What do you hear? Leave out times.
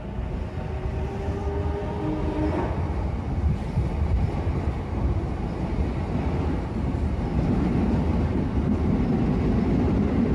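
Electric commuter train running in past the platform.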